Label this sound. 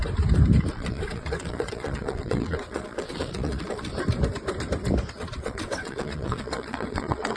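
clicking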